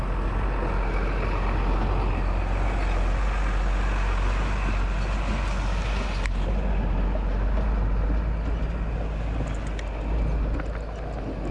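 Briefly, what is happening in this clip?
Bicycle ride over a rough, stony dirt road: wind buffeting the action camera's microphone as a steady low rumble, with scattered sharp rattles and knocks from the bike on the gravel.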